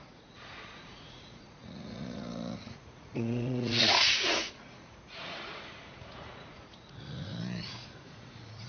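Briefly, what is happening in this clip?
A wolf growling and huffing in anger.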